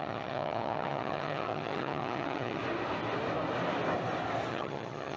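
Airliner engines heard as a loud, steady rushing noise.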